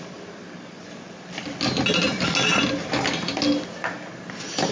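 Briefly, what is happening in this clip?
Metal loaf tin knocking against a wire cooling rack while a baked loaf is tipped out of it.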